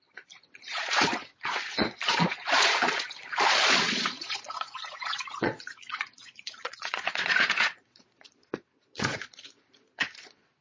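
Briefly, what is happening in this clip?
Liquid splashing and sloshing in irregular bursts as a hand dips rusty cast-iron parts into a bucket of liquid.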